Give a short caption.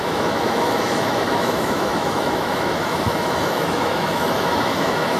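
Boeing 777 twin jet engines running at taxi power, a steady rush of noise with a faint steady whine.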